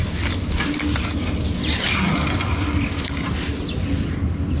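Spinning rod and reel being worked: two sharp clicks about a second and a half apart with a short rush of noise between them, over a steady low rumble.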